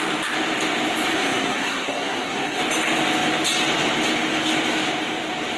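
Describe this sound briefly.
Steady whirring hum of kitchen ventilation, with a few brief scrapes of a palette knife spreading minced venison and mushroom over cling film on a plastic cutting board.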